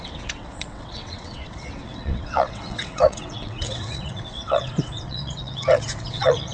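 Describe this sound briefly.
A run of about nine short animal yelps or honks, each dropping in pitch.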